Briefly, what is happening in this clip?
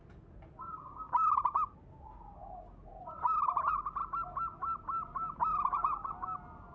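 Zebra dove (perkutut) calling.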